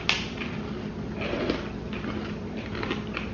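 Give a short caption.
Scattered light crinkles and crunches: a printed snack bag being handled and crunchy chocolate clusters with peppermint candy and cookie bits being chewed.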